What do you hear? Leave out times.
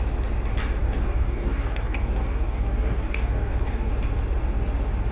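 A steady low hum with faint, scattered small clicks and ticks, cats shifting against a plastic basket.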